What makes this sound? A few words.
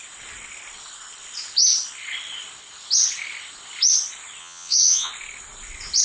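bird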